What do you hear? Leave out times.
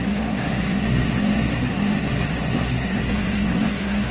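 A steady, unchanging low hum over a background hiss, with no distinct events.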